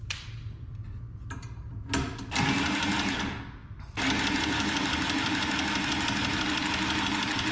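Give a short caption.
Milwaukee cordless copper tubing cutter running as it cuts a copper supply pipe.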